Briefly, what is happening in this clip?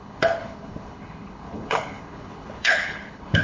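White dairy liquid poured into a stainless steel mixing bowl over cracked eggs.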